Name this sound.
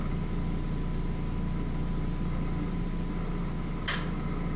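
hum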